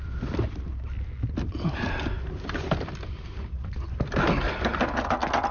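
A Segway electric kick scooter being wrestled free from a tangled pile of junk, its metal frame and handlebar rattling and knocking against the other items. The clatter becomes dense and busy in the last second and a half.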